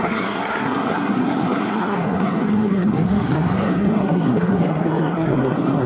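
F-35A's single Pratt & Whitney F135 afterburning turbofan running in afterburner as the fighter climbs away, a loud, steady jet noise.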